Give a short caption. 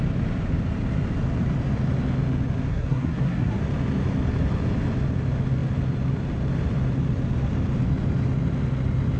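Single-engine high-wing propeller plane running at takeoff power, heard from inside the cabin: a loud, steady drone as it lifts off and climbs.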